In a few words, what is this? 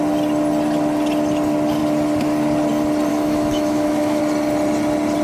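water splash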